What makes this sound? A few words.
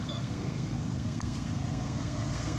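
rumble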